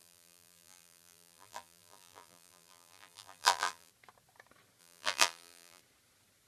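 Handling noise: scattered small clicks and rustles as fingers touch the clip-on test leads and cartridge in an opened home computer, with two louder clattering clusters about three and a half and five seconds in.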